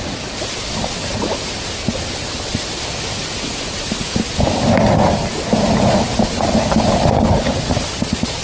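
Close handling noise: clothing rustling and fishing tackle knocking by the microphone over a steady hiss. It is quiet at first, with a burst of rustling and sharp knocks in the second half; the loudest knock comes a little past halfway.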